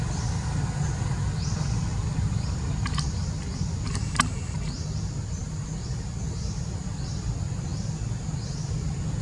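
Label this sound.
road traffic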